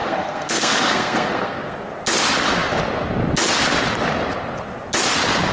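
Derya Lion X6 semi-automatic shotgun fired four times in quick succession, about a second and a half apart, each blast followed by a long echoing decay.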